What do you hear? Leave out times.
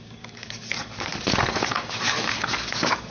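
Paper pages of a workbook being handled and turned, crinkling and rustling in two bursts.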